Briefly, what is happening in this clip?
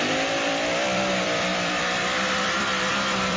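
Supercharged engine of a mini pulling tractor running steadily at the line.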